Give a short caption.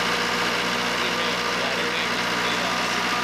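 Diesel engine of a fire hydrant pump running steadily, just brought back to life after ten years standing dead.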